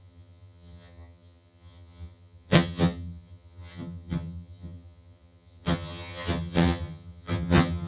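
Metal parts clunking on a steel workbench as a removed drop gear and the aluminium drop-gear cover are lifted off the transmission and set down: a sharp knock about two and a half seconds in, then a run of knocks over the last three seconds, one followed by a brief high ring.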